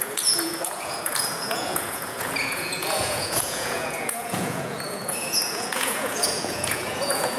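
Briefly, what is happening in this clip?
Table tennis balls clicking off bats and tables: many short, high pings scattered throughout from rallies around the hall, over a steady murmur of voices.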